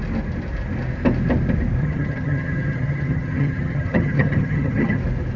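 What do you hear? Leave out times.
Open cable-car gondola running along its cable: a steady low rumble and hum, with a few sharp clicks and knocks from the car's hanger and cable gear.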